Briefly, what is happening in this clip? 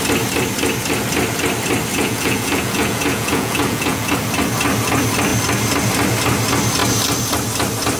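Radial wire spot welding machine for electric fan guards running at high speed: a fast, even clatter of repeated welding strokes with a hiss.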